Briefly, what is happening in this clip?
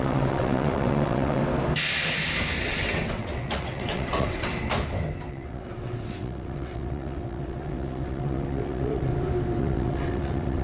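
Inside a standing JR 115 series electric train car: a steady hum and rumble from the car's equipment.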